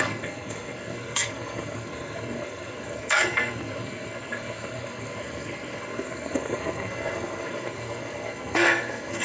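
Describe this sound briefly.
Scattered clinks and knocks of a spatula and vegetables against a stainless steel cooking pot as chopped vegetables are added and stirred.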